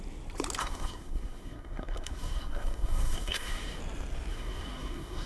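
Low rumbling noise of water moving against a plastic kayak hull, with a few scattered clicks and taps.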